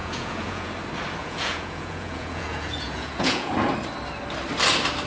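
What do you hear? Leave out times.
Hongfa QT4 cement block machine running: a steady low hum with about half a dozen sharp clanks and knocks at uneven intervals as a pallet of fresh blocks is moved out onto the roller conveyor.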